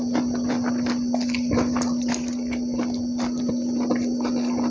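Close-miked mouth sounds of a person eating by hand: chewing, wet smacks and clicks coming irregularly several times a second. A steady hum runs underneath.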